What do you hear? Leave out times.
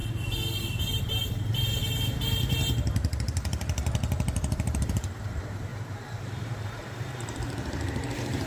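Motorcycle engine running as it rides through street traffic.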